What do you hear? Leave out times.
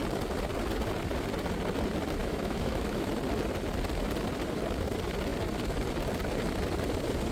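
Steady, loud wind and road noise of a car driving at speed alongside a freight train.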